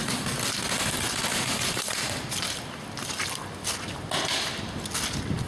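Footsteps rustling and crunching through dry fallen leaves, densest in the first half, with a few sharp pops of paintball markers firing scattered through.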